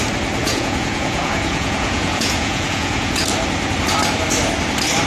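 Automated switch assembly machine running: a steady hum with short, sharp clicks at irregular intervals from its pneumatic cylinders and grippers moving and seating parts, several in quick succession near the end.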